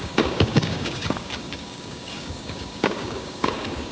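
Tennis ball knocks on an indoor court, racket hits and bounces: a quick run of about five taps in the first second and a half, then two sharper hits about half a second apart three seconds in.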